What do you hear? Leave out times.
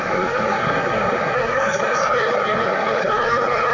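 N gauge model train running past on its track: a steady whir from the locomotive's motor and the wheels rolling on the rails, with faint high chirps now and then.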